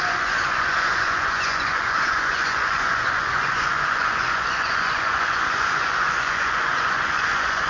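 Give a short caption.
A huge flock of rooks and crows cawing all at once, a dense, unbroken chorus of overlapping calls, as the birds circle and settle in bare treetops.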